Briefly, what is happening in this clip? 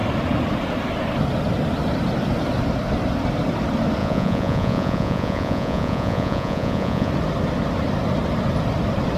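Steady rushing of a rocky creek over ledges and small cascades, a continuous low rush with no breaks.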